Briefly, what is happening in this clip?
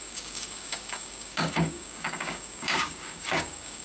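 Stanley No. 72 chamfer plane cutting a chamfer along the edge of a wooden table leg.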